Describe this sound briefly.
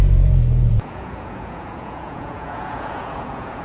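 Loud, steady low drone of a 9th-generation Honda Civic Si's 2.4-litre four-cylinder through a loud exhaust, heard from inside the cabin while driving.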